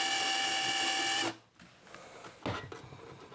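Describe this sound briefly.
Power drill running at a steady whine as the bit is worked sideways through the metal amplifier chassis to slot out a misplaced mounting hole.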